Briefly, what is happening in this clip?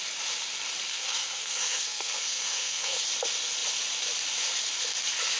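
Raw pork sausage frying in a hot cast-iron Dutch oven.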